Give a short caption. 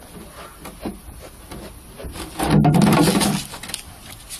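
Bristle brush stroking a Welsh Corgi's coat, with faint scratchy strokes.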